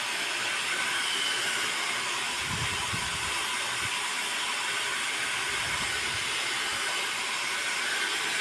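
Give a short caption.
Hand-held hair dryer blowing steadily at close range as wet hair is blow-dried: a constant rushing hiss with a faint steady motor whine, and a few brief low rumbles.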